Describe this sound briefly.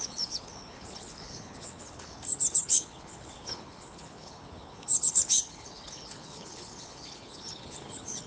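Several songbirds chirping and singing together in a busy mix of short high chirps and trills.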